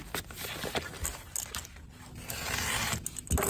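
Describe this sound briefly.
Adhesive wrap film crinkling and crackling as it is pressed by hand onto an emblem and its paper backing is handled and peeled.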